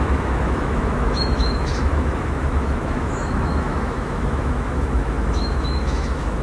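Outdoor ambience: a steady low rumble and hiss, with two pairs of short, high chirps, about a second in and again about five and a half seconds in.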